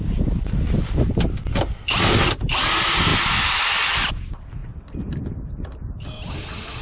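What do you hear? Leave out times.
Erbauer cordless drill running in about five short bursts, backing out the screws that hold a shipping crate to its wooden base.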